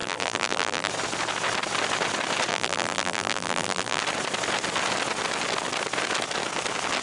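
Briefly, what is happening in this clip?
Steady rushing wind and road noise from a touring motorcycle travelling at highway speed, with the bike's engine humming faintly and evenly underneath.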